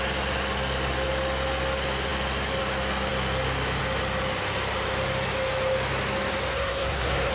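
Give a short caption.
Boat engines running steadily as a tug tows a barge against a strong current, over the rush of churning water through a sluice gate.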